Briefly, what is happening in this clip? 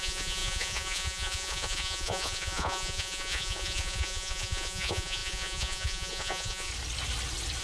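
Sliced onions and bell peppers sizzling in hot oil in a nonstick skillet, a steady sizzle that eases slightly. A slotted spatula stirring them clicks sharply against the pan several times.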